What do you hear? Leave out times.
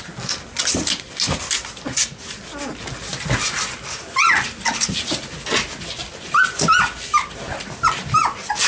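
A litter of 19-day-old Transylvanian Hound puppies whining and squeaking in short, high calls that bend in pitch.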